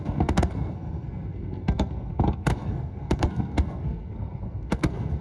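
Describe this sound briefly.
Aerial firework shells bursting in quick, irregular succession: about fifteen sharp bangs, many in close pairs, over a continuous low rumble.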